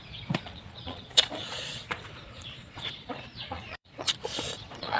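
Chickens clucking, with scattered light clicks and taps and a brief dropout about four seconds in.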